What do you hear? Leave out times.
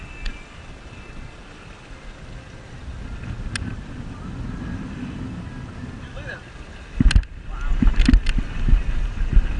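Handling noise on a fishing-rod-mounted camera.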